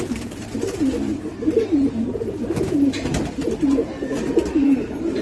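Domestic pigeons cooing: many low coos from several birds overlap and repeat without a break.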